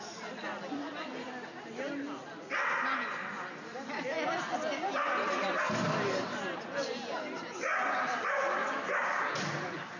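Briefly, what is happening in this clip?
A dog barking over and over in runs of sharp barks, with short pauses between the runs.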